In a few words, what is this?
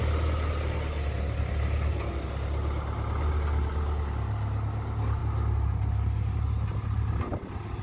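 tractor engine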